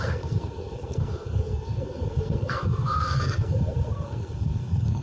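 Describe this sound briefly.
Male black grouse lekking.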